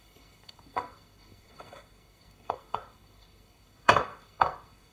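A wooden rice paddle knocking and scraping against a stainless-steel pot while scooping rice. There are six sharp knocks, each with a short metallic ring, and the three loudest come close together near the end.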